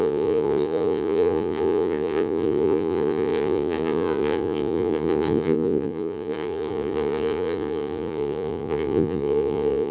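Big Thunder Mountain Railroad's mine-train roller coaster cars running along the track: a steady, loud low rumble with scattered clicks and rattles from the wheels.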